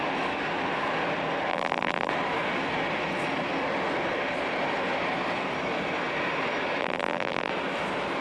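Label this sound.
jet aircraft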